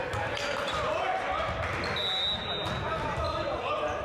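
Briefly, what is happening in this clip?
Volleyball play in a large reverberant gymnasium: players' voices calling and talking, with balls hitting hands and bouncing on the hardwood floor as repeated sharp knocks. A few short, high squeaks of sneakers on the floor.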